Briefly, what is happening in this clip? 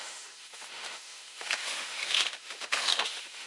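Footsteps crunching through deep snow at a steady walking pace, with a few sharp snaps along the way.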